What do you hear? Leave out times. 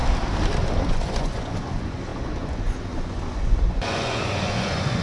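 Vehicle engine running under heavy wind buffeting on the microphone.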